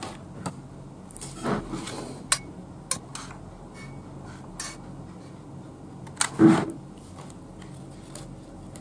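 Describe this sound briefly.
Handling noises of plastic drinking straws and a foam boat hull: scattered light clicks and taps with a few brief rustling scrapes.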